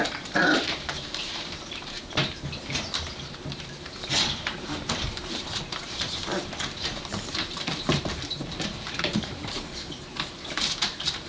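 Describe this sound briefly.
Four-week-old bull terrier puppies vocalizing in play.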